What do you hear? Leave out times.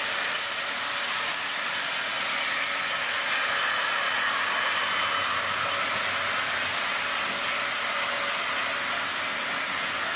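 HO scale model double-stack freight train rolling past on the track: a steady hiss-like rumble of small wheels on rails and running gear.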